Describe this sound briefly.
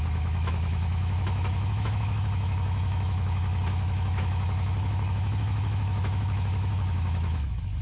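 Lifted 4x4 truck's engine running at low speed under load as it crawls over a rocky ledge.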